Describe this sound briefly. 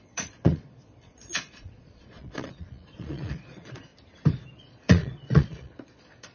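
Irregular knocks and clunks, about nine of them, as tools, timber and an aluminium ladder are handled around a timber wall frame.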